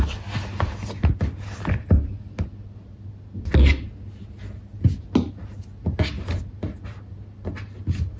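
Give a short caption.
Scattered light taps, clicks and soft knocks of an iPad in a folding cover and its Apple Pencil being handled on a desk.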